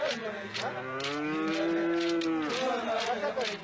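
A long, low blast on a curved horn trumpet, its pitch swelling up and sagging off over nearly two seconds and starting again at the very end. Under it, sharp knocks or beats come evenly, about three a second.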